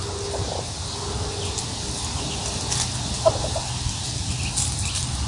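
A few faint, short peeps from week-old ducklings, with light rustling in the dry litter as they forage.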